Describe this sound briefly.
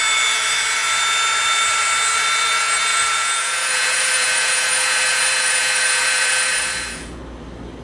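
Handheld rotary tool whining at high speed as its small bit sands and rounds the cut edges of thin EVA foam strips.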